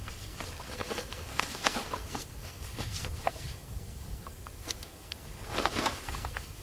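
Wind rumbling on the microphone, with soft rustling and small clicks of outdoor gear being handled by hand, and a louder rustle about five and a half seconds in.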